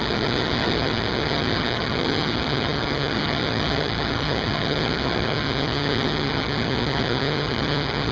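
Steady, even rushing noise of a ventilation fan running.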